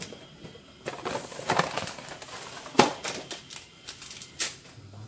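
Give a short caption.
Scattered light clicks and taps with short rustles of paper as tea bag packets and small items are handled on a kitchen counter.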